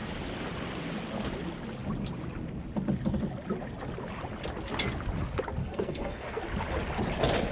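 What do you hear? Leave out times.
Wind noise on the microphone over water rushing and lapping along the hull of a sailing catamaran under way.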